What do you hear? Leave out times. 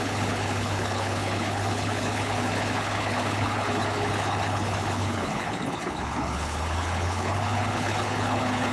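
Heavy diesel engine of earthmoving machinery running steadily, a loud low drone.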